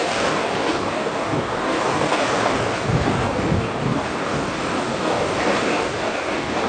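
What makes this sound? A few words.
waves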